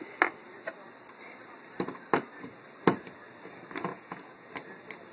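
Small screwdriver clicking and tapping against the screws of a plastic thermostat wall plate: about a dozen irregular light clicks, the loudest about two and a half seconds in.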